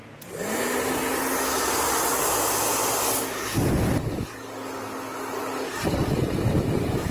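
A 2300 W hand-held hair dryer, fitted with a replacement fan, is switched on. Its motor spins up within about a second into a steady whine under loud rushing air, and it runs quieter from about four seconds in. The air blast buffets the microphone twice, about three and a half seconds in and again from about five and a half seconds in.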